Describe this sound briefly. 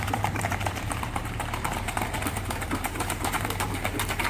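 Hoofbeats of a Mangalarga Marchador stallion in the marcha picada gait on packed dirt: a quick, irregular run of light clicks over a steady low hum.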